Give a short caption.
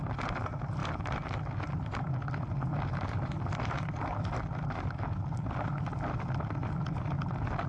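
Steady wind noise buffeting the microphone of a bicycle-mounted camera while riding, with frequent small knocks and rattles as the bike rolls over a rough dirt trail.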